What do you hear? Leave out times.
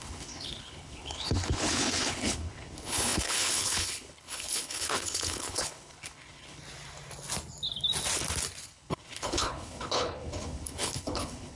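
Handling noise from a camera being moved about and set down in long grass: rustling and brushing with several short knocks.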